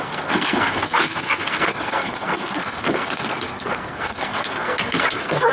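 Blue-nose pit bull whining excitedly at a balloon, with a rising-and-falling whine near the end and scattered clicks and scuffs throughout.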